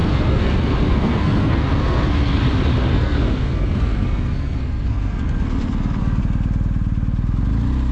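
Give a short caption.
BMW motorcycle cruising at road speed in third gear: steady engine hum under heavy wind rush over the microphone.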